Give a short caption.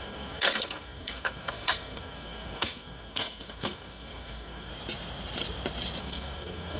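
A machete knocking on bamboo, with sharp strikes at irregular intervals. Behind it, a steady high-pitched chorus of forest insects.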